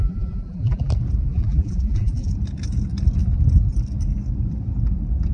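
Road rumble inside a car's cabin as it drives over a railroad crossing, with a couple of sharp knocks about a second in, then a light metallic jangling for a few seconds.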